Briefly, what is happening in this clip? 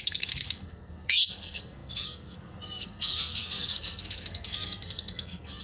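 A pair of blue Fischer's lovebirds chattering: rapid, high-pitched chirps and twitters almost without pause, over a steady low hum.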